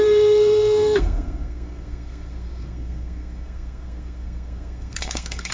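Vortex mixer running with a dropper bottle of paint pressed onto its cup: a loud, steady buzz lasting about a second. Near the end, a quick run of rattling clicks as the bottle is shaken by hand, the mixing ball knocking inside it.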